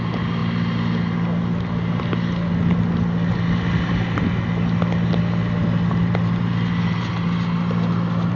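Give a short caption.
A steady low hum under a hiss of wind on the microphone, with faint scattered ticks.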